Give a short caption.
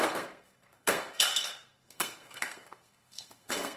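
A plastic Tactix organiser case full of bolts and washers being slid out of its cabinet, handled and set down with its lid opened.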